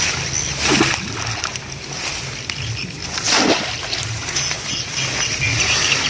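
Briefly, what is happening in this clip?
A long wooden pole plunged into shallow, muddy canal water, making a splash with each stroke.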